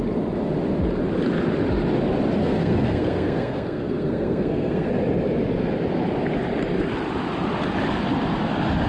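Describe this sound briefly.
Ocean surf breaking and washing in the shore break close around the microphone, a steady rush of water.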